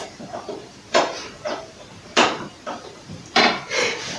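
Sharp clicks and knocks from a screwdriver working the lower fixing of a flat-screen TV's wall bracket: three distinct knocks about a second apart, the last loudest.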